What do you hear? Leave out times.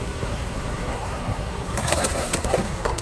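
Steady wind rumble on the microphone.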